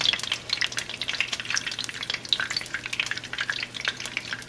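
A whole jalapeño searing in hot oil in a frying pan: a steady sizzle full of many small crackling pops.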